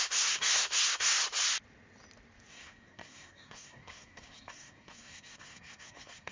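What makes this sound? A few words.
sanding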